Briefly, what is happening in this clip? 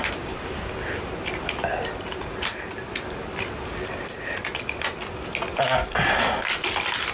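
Plastic packaging crinkling and crackling in the hands as a small charger is unwrapped, in scattered clicks and rustles.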